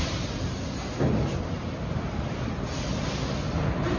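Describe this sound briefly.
Sawmill log-handling machinery running: a steady industrial din with repeated rushes of hiss and a couple of short high squeals.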